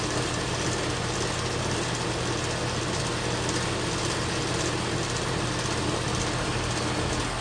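Outdoor unit of a 20-plus-year-old Gibson heat pump running, low on R22 refrigerant: a steady, even hum from the compressor and condenser fan with a constant rush of air.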